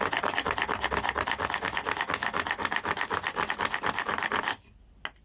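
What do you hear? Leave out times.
An animal bone being ground against a rough stone in rapid back-and-forth rasping strokes, abrading it into shape for a dagger.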